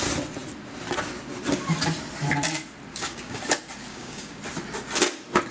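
Paper rustling as a folded Pyrex instruction sheet is handled, followed by several sharp separate taps and knocks of objects being handled on a wooden table.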